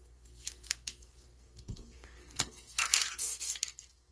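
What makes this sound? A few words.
masking tape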